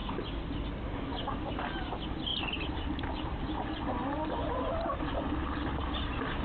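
Chickens clucking quietly, with a few short high bird chirps among the clucks.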